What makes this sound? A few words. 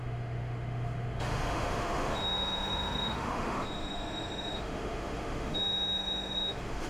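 A/C service machine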